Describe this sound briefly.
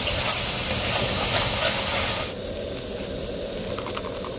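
Food sizzling as it fries in a pan while being stirred, with sharp clicks of the utensil against the pan. The sound breaks off abruptly several times between segments.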